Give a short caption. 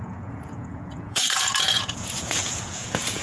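Plastic R&T toilet fill valve being smashed on a concrete floor.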